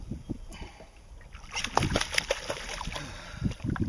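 Water splashing and sloshing as a hooked bonito thrashes at the surface beside the boat, busier from about two seconds in.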